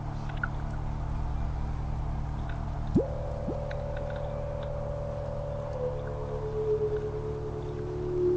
Mix of live streams and open mics at Wave Farm in New York's Upper Hudson Valley made on the morning of March 24 including Soundcamp's Test Site of the Acoustic Commons 1, Zach Poff's Pond Station, and Quintron's Weather Warlock.